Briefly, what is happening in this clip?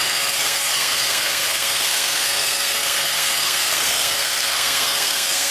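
A handheld electric grinder deburring the freshly cut end of a PTO shaft tube clamped in a vise: a steady whine over a loud grinding hiss.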